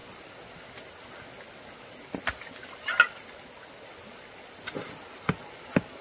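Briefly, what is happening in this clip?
Scattered sharp taps and knocks at irregular intervals.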